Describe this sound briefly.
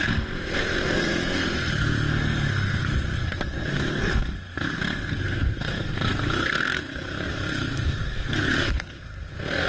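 Racing ATV engine revving and easing off over and over as the quad is ridden hard over a rough trail, with rattling, scraping and sharp knocks from the machine and the ground.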